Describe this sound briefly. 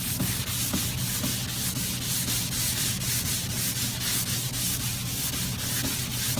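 A balled-up wad of wood shavings rubbed briskly back and forth over a hand-planed hardwood panel, burnishing the freshly planed surface.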